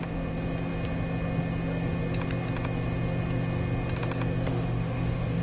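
A handful of sharp computer keyboard clicks, scattered singly with a quick cluster of three or four about four seconds in, over a steady low hum.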